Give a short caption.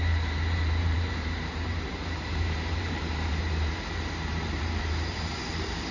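Trains at a station platform: first a train standing with a deep, heavy rumble and a steady whine.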